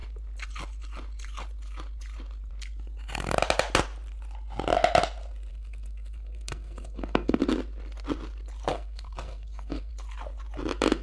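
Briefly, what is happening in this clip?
Close-miked biting and chewing of crunchy buckwheat chunks: a steady crackle of small crunches.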